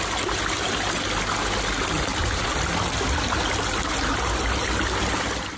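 Water trickling steadily over the stone ledge of a garden pond waterfall; it cuts off suddenly near the end.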